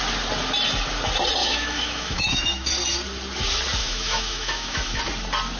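Roasted wheat flour sizzling and bubbling in an aluminium kadai after liquid has been poured in for sheero, stirred with a steel ladle that scrapes and clinks against the pan several times.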